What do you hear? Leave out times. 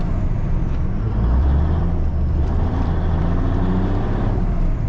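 Diesel engine of a 1983 Kenworth K100 cabover truck, heard from inside the cab while driving. The engine pitch climbs under acceleration and drops back several times as the truck is shifted up through the gears.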